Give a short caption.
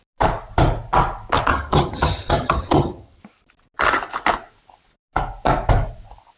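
Small cardboard Tomica toy-car boxes knocking and tapping against each other and the bottom of a cardboard carton as they are picked up, set down and shuffled.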